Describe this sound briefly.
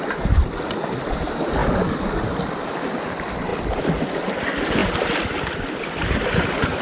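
Wind buffeting the microphone in irregular gusts, over the wash of sea waves against the breakwater's concrete tetrapods.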